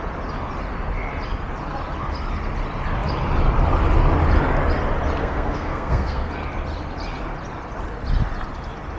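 Outdoor city street ambience: a steady background of traffic and street noise, with a low rumble that swells about two and a half to four and a half seconds in and a brief bump about eight seconds in.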